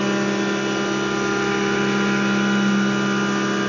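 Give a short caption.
CNC mill spindle running an end mill that faces an aluminium plate, giving a steady whine of several fixed pitches.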